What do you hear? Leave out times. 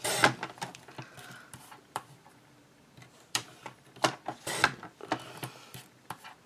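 Paper trimmer cutting cardstock: the blade carriage clicks and scrapes along its rail as the paper is trimmed and repositioned.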